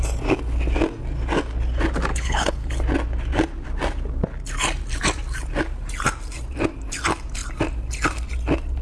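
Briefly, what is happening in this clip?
Close-up crunching of a chunk of frozen slush ice being bitten and chewed, a dense run of crisp crunches.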